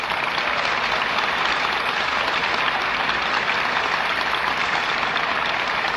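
Large audience applauding steadily, a dense crackle of many hands clapping at once.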